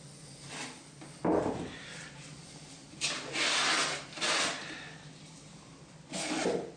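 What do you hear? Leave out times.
Kitchen roll rubbing over a white foam drone fuselage in a series of short wiping strokes, cleaning off Gorilla Glue foaming out of the seams.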